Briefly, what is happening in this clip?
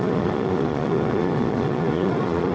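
Stagecoach bus's diesel engine and drivetrain pulling under load up a long hill, heard from inside the bus.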